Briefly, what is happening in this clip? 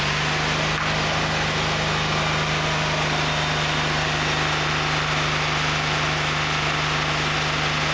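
Diesel engine of a multi-axle heavy-haulage transporter running steadily at low revs as it moves slowly under load.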